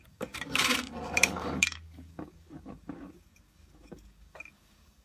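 Hands handling a glass bottle and a yarn tassel on a table: a loud rubbing scrape lasting about a second and a half near the start, then softer rustles and small taps.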